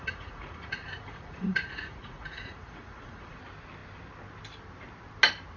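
Metal cutlery clicking and scraping on ceramic plates during a meal, in scattered light clinks with one sharp clink about five and a half seconds in.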